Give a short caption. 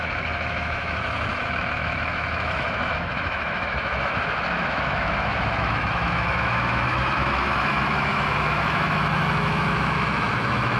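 Diesel dump truck (2012 Freightliner M2 106) running.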